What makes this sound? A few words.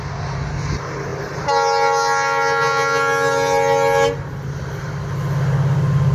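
train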